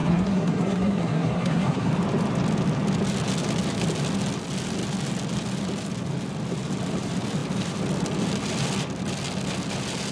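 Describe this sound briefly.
Heavy rain beating on a moving car's windshield and roof, heard from inside the cabin over a steady low hum of road noise.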